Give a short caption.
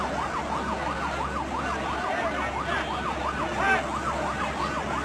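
Emergency-vehicle siren in a fast yelp.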